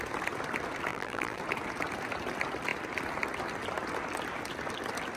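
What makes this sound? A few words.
applause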